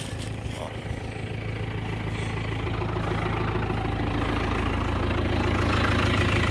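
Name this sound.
tractor engine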